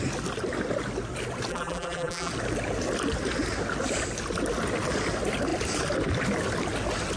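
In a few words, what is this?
kayak paddling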